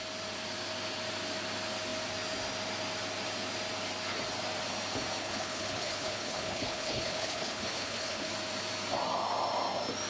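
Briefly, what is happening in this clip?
Vacuum cleaner drawing air through a core-drill dust shroud, running steadily.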